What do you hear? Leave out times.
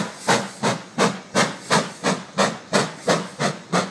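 Steam locomotive hauling a train of mineral wagons.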